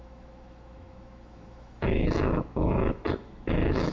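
Harsh growls in four or five loud bursts, the first about halfway through, breaking in over a faint steady hum.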